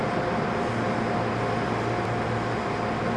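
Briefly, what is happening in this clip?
Brush-type automatic car wash running around a vehicle: a dense, steady wash of water spray and cloth brushes over the body on top of a machinery hum.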